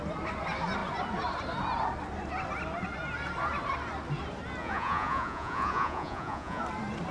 poolside madness, catching the last summer sunrays of the year.
Tecklenburg, Germany, 31 August 2008, 16:12